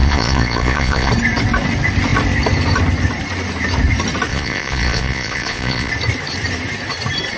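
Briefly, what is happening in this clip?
Bullock cart moving along a road: the bullocks' hooves clop on the surface over a low rumble of the cart's wheels.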